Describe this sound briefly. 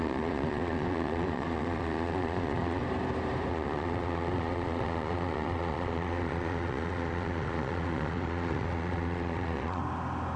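Combine harvester engine running steadily as it unloads and cuts barley, a constant low drone.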